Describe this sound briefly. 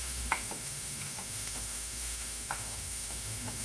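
Chopped red onions sizzling as they fry in oil in a non-stick pan while a wooden spatula stirs them, with scattered light taps and scrapes of the spatula against the pan.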